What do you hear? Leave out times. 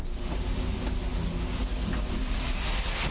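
Twin 270 marine gasoline V8 inboard engines, 350-based, idling steadily in an open engine compartment, with a deep, even drone.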